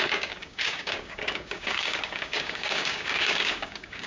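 Tissue paper rustling and crinkling in irregular bursts as a pair of shoes is unwrapped inside a cardboard shoe box.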